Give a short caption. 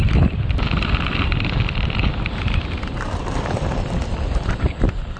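Wind buffeting the microphone over the hum of road-bike tyres on asphalt while the bike descends, with a couple of sharp knocks.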